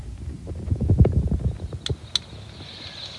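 Low thumps and rumbling from handling and work at the compartment, then two sharp clicks about a quarter second apart halfway through, followed by a faint steady hiss.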